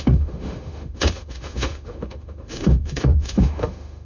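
About a dozen irregular sharp cracks and knocks as gloved hands flex and pry at the sawn side of a plastic battery case to break it free of the dense expanding foam holding it.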